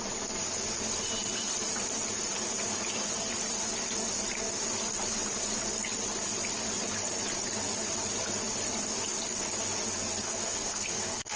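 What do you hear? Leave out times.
Sweet wheat-flour mathri deep-frying in hot oil: a steady bubbling sizzle with faint scattered crackles.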